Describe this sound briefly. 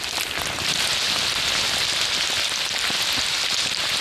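Breaded spruce grouse cutlets shallow-frying in hot oil in a skillet.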